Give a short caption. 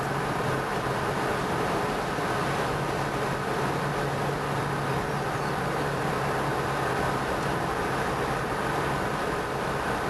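Steady road noise inside a moving car's cabin: a low, even engine hum under the rush of tyres on asphalt.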